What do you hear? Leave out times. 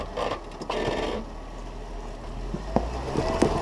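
Jeep Wrangler Rubicon crawling slowly over a rocky trail.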